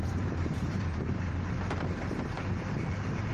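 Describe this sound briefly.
Engine and road noise of a moving vehicle, heard from inside it as a steady low hum, with wind buffeting the microphone.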